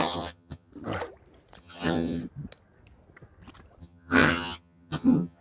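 A man rinsing his nose with seawater: several short, forceful snorts and blows as water is drawn in and blasted out of the nose, about one every second or two, with a brief throat-clearing sound falling in pitch near the end.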